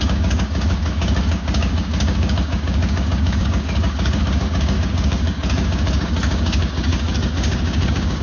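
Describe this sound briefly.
2001 Harley-Davidson Fat Boy's 88 cubic inch V-twin, fitted with a modified cam and Longshots exhaust, idling steadily.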